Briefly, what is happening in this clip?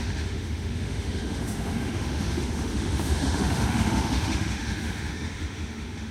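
Loaded coal train cars rolling past.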